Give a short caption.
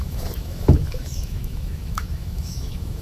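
Kayak drifting, with small water slaps and knocks against its hull over a low steady rumble.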